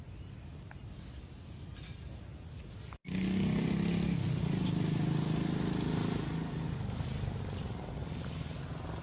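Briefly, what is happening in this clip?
A carpenter bee buzzing with a low drone that swells and fades as it works the flowers.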